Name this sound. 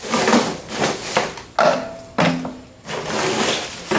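ice cubes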